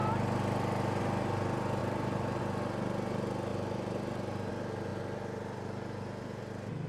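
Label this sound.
lawn mower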